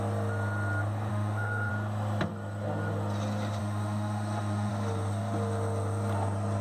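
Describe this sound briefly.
Cat 216B3 skid steer loader's diesel engine running steadily under load.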